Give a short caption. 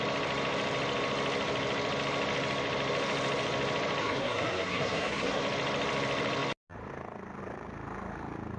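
Helicopter engine and rotor running steadily.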